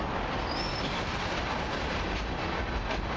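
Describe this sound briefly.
Freight cars of a long train rolling past on the nearest track: a steady, even rumble of steel wheels on rail with clatter from the passing tank cars.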